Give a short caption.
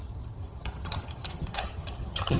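Plastic parts of a 1/16-scale RC buggy being handled.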